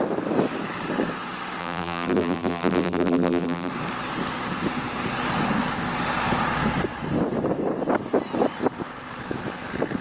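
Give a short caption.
Massey Ferguson 8480 tractor's six-cylinder diesel engine running as it pulls an eight-furrow reversible plough across a field.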